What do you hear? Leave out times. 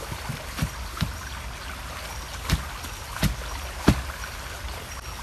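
Steady flow of river water, with about twenty sharp knocks at irregular intervals, in small clusters.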